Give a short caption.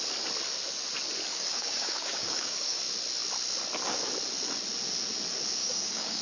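A steady high-pitched insect chorus, with water splashing and trickling and small irregular knocks as hands work a thick mat of pond algae in shallow water.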